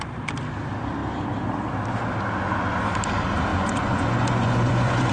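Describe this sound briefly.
Several fourth-generation Honda Accords drive one after another past on a winding mountain road, growing steadily louder as they approach. Their engines rev up and down through the bend.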